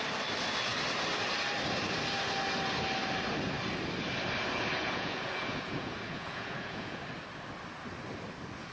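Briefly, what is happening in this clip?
Boeing 777-300ER's twin GE90 turbofans at approach power as the airliner passes close on final.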